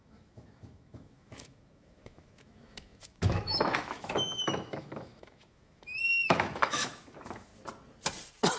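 A man coughing in several harsh fits, with a few short high squeaks in between.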